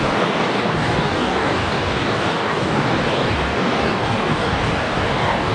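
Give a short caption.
River water rushing over rocks and rapids, a steady rushing noise.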